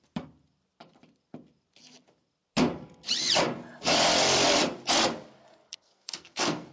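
Power drill driving a screw through metal roofing sheet: a brief rising whine as it spins up, then about a second of loud steady drilling, followed by two short bursts. Knocks come from handling the metal.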